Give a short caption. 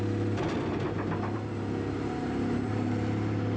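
Caterpillar 345B L Series II hydraulic excavator running steadily under load as it digs and dumps pond silt.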